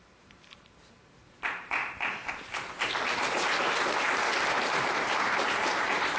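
A short quiet pause, then a few scattered claps that quickly build into steady audience applause.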